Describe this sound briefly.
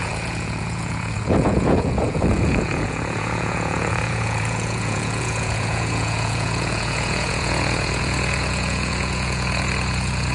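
An engine idling steadily with a low hum.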